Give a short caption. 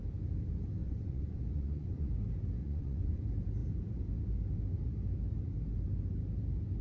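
Steady low rumble of Boeing 737-800 cabin noise heard from a seat behind the wing on descent: the CFM56-7B engines and the rush of air along the fuselage.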